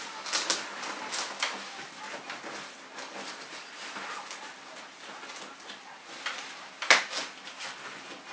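Fabric rustling and small plastic clicks as a winter cover is worked onto an infant car seat carrier and its side fasteners pressed shut. There is a sharper click about three-quarters of the way through.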